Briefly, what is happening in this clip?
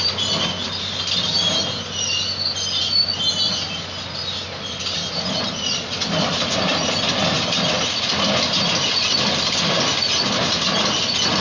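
John Deere 342 small square baler at work behind a T-40 tractor: the baler's plunger and knotter mechanism clatter in a fast, steady rhythm over the steady hum of the tractor's diesel engine as hay is packed into bales.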